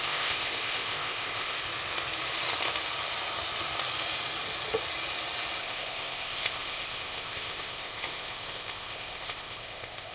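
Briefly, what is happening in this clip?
Water poured into a hot pan of ghee-toasted vermicelli, sizzling loudly as it hits the hot fat and pan.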